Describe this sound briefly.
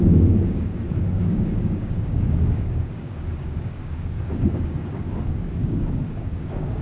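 Thunder rumbling with steady rain falling.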